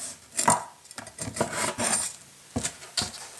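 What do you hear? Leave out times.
Broad cleaver sawing the tough rind off a whole pineapple: repeated rasping, scraping strokes through the skin, with the blade knocking on the wooden cutting board now and then.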